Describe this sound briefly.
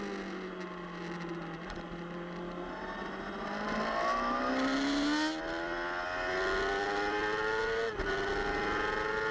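Suzuki GSX-R600 K7 inline-four engine on track, revving up and easing off through corners, its pitch climbing, falling and stepping down at quick upshifts.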